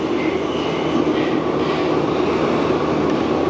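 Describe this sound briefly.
AS-02 metro train running at speed through a tunnel, heard from inside the car: a steady rolling noise of wheels on rail.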